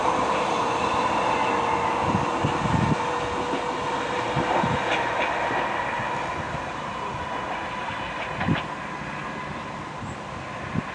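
Merseyrail Class 507/508 third-rail electric multiple unit pulling away and fading into the distance, its motors whining steadily over a scatter of short knocks from the wheels on the track.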